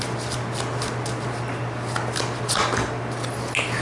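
A deck of tarot cards being shuffled by hand: a quick run of soft card flicks, with a couple of sharper snaps in the second half.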